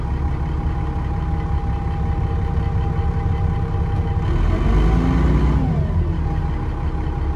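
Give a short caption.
Onboard sound of a Dennis Trident 2 double-decker bus: the diesel engine and driveline running with a steady low rumble.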